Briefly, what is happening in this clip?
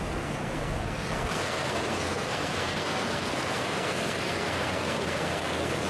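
Outboard engines running steadily, a low hum under the wash of breaking waves and spray, with wind buffeting the microphone.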